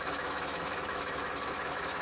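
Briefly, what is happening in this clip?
Farmtrac 60 PowerMaxx tractor's diesel engine running steadily, just after being started.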